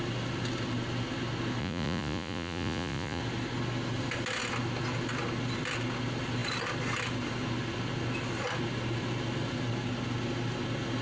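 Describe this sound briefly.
Cooking pots and a metal strainer clinking and knocking as they are handled and food is tipped from one pot into another.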